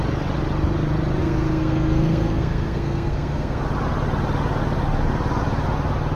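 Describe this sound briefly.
Car driving along a city street: steady engine and tyre road noise.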